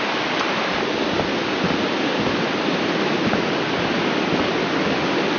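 Rushing river water, a steady even rush with no breaks.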